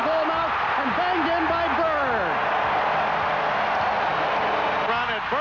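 Hockey arena crowd noise from a TV game broadcast, a dense steady din, with a man's voice over it in roughly the first half and again near the end.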